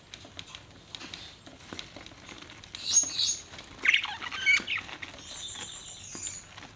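Budgerigars chattering: light clicks and scratches throughout, a burst of sharp high chirps about three to five seconds in, then a thin whistled note near six seconds.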